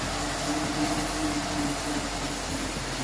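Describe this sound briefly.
A home elliptical trainer and an exercise bike running under pedalling, with a steady mechanical whir and rumble from their flywheels and linkages.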